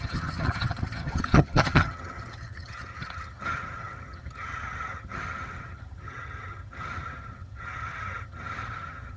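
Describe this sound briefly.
Roll-top dry bag being packed and rolled shut by hand.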